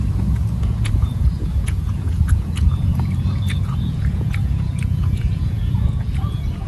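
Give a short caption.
Close-miked chewing of food, with irregular wet clicks and small crunches from the mouth over a steady low rumble.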